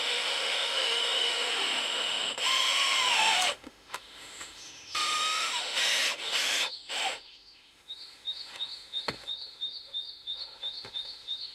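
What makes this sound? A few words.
cordless drill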